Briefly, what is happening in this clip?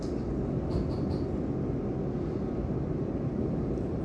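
Steady low rumble and hum inside the cabin of a Taiwan Railways EMU800-series electric commuter train standing or creeping at a station platform.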